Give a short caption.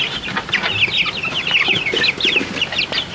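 A brooder full of young chicks peeping continuously: many short, high peeps overlapping in a steady chorus.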